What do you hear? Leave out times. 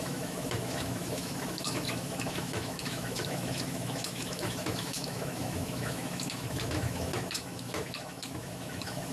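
A plastic measuring spoon stirring a cornstarch-and-water slurry in a bowl, with irregular clicks and taps of the spoon against the bowl over a steady low hum.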